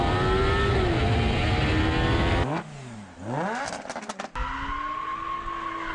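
Performance engines revving in quick succession: a loud engine climbing through the revs, then after an abrupt change a note that drops and climbs again with a few sharp cracks, then a steadier engine note slowly rising.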